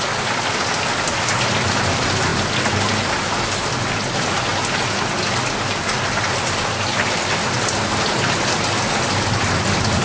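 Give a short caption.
Steady rain: an even hiss of falling drops dense with fine individual drop ticks, with a low rumble underneath that swells and fades a few times.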